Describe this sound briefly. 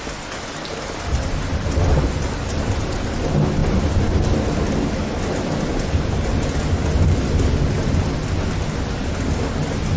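Steady rain falling.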